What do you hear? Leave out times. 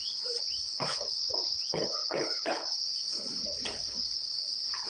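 Steady high-pitched drone of insects.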